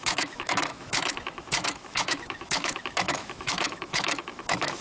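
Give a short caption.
Corona Standard manual typewriter being typed on.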